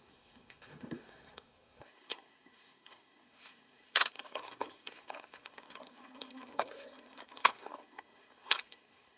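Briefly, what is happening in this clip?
Wooden wheel parts knocking and clicking together as spoke tenons are pressed back into the hub and rim segments by hand: scattered sharp taps and knocks.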